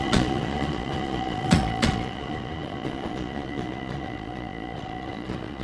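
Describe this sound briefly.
London Overground electric multiple unit passing close by, its motors giving a steady whine while the wheels click rhythmically over rail joints.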